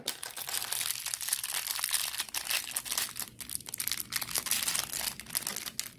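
A pink glossy plastic blind-bag wrapper from a L.O.L. Surprise ball being crinkled and pulled open by hand. It makes a continuous, dense crackle of many small crinkles.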